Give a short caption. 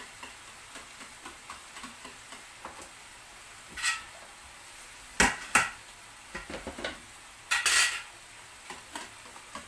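Diced potatoes and chicken sizzling faintly in a frying pan, with about eight sharp clinks and clatters of utensils against dishes spread through.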